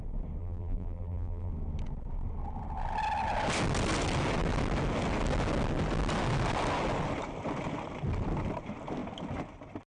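Car running along a highway, heard from inside the cabin. Tires squeal about two and a half seconds in, then comes a long loud crash as the car leaves the road and rolls over, with scraping and banging, until the sound cuts off abruptly near the end.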